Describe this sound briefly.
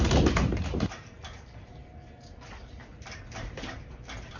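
Handling noises of floor-sheet work.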